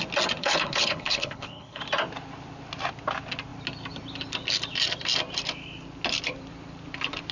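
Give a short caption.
Ratchet wrench with a 12 mm socket on a wobble extension clicking in quick runs as bolts on the intake side of a Kubota D1503 diesel engine are run down. There are about five separate bursts of ratcheting with short pauses between them.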